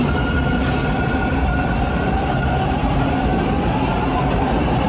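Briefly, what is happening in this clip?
Bombardier T1 subway train pulling out of the station.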